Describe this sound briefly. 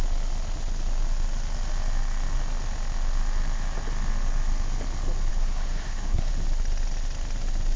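A steady low rumble.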